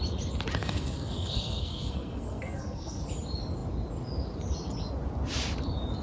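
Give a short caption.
Songbirds chirping and singing in short, scattered phrases over a faint, steady low outdoor rumble.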